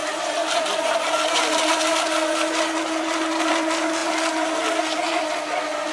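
RC racing speedboats running flat out, their motors giving a steady, high-pitched whine that holds its pitch, over the hiss of spray.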